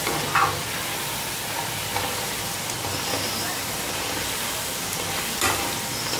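Steady sizzling of strips of maida dough deep-frying in hot oil in a kadhai, with light taps of a perforated skimmer moving among them and one sharp click about five and a half seconds in.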